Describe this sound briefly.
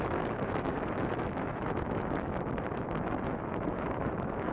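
Wind buffeting the camera microphone: a steady, loud noise with frequent small crackles.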